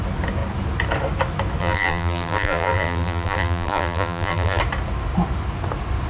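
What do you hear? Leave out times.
Scattered small clicks and taps as an eyeglass lens is handled and fitted into a small plastic demonstration stand.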